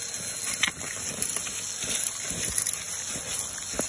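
Numatic Henry 200 vacuum cleaner running steadily, its metal wand sucking at a mound of loose soil and leaves, with bits of soil and grit crackling up the tube.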